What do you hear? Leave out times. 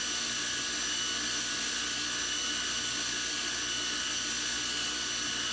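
JET bench grinder running a Multitool belt-sander attachment with a 120-grit zirconia belt, grinding the cut end of a small steel socket-head bolt to a point.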